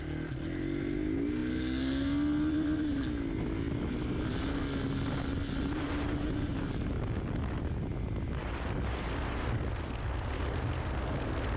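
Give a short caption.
Motorcycle engine running at speed on a dirt road.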